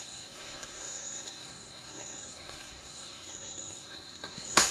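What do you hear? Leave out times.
Tropical rainforest insects.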